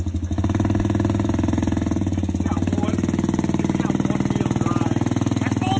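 Sport quad's (ATV's) engine running steadily close by, its firing pulses coming evenly; it grows louder just under half a second in.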